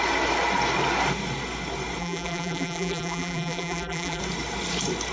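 A steady, watery rushing noise that drops in level about a second in.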